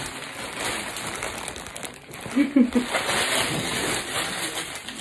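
Crinkling of a plastic mailer bag and clear plastic wrapper as a garment is handled and pulled out, with a short vocal sound about two and a half seconds in.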